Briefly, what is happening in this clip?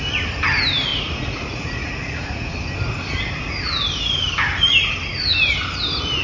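Forest ambience: a steady high insect drone underneath.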